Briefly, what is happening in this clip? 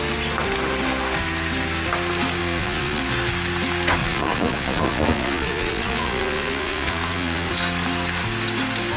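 Duck and tomato in red curry sizzling in an earthenware clay pot, a steady hiss.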